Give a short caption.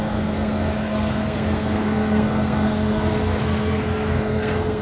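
Steady low mechanical hum with one constant pitch and a rumble underneath.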